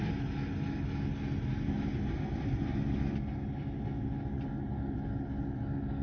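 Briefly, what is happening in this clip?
Powered engine-hatch lift motor running steadily as the cockpit hatch lowers over the engine compartment: a constant mechanical hum.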